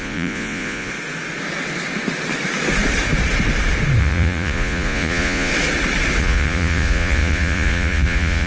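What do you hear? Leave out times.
High-water whitewater rushing past a kayak, with waves slapping and breaking against the boat.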